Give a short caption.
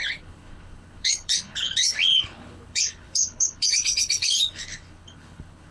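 Lovebirds calling: shrill squawks and chirps in quick clusters, with short pauses between them.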